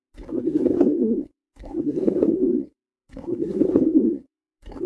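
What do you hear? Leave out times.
Pigeon cooing.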